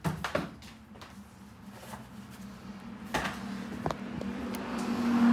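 A roll of vinyl car-wrap film being worked out of its packaging: a few sharp knocks and taps, then rustling and crinkling of the plastic film that grows louder toward the end.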